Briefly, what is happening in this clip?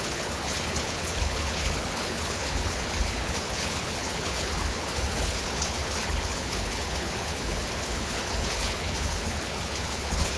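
Steady rain falling on a clay-tile roof and leafy shrubs: an even, unbroken hiss of many drops.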